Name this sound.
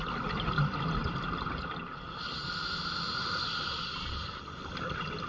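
scuba regulator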